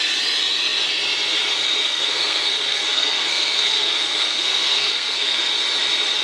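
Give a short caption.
Brazing torch flame burning with a steady hissing roar, heating a brazed joint to sweat the TXV off a copper line.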